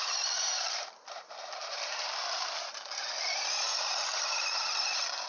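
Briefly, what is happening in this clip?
Electric motor of a toy RC drift car whining, rising and falling in pitch as the throttle is squeezed and let off in spurts, with short drops to quiet between the bursts.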